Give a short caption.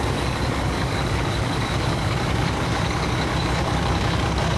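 Diesel engine of a 1998 Mack CH613 day-cab tractor idling steadily.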